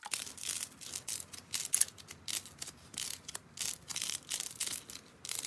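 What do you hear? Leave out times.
Slime being squished and pressed by hand. Faint wet clicks come first.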